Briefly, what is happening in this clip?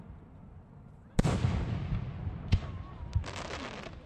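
Aerial firework shells bursting at close range.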